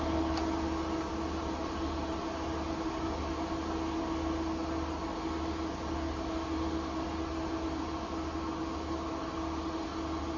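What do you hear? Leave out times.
Portable ventilation blower running with a steady hum.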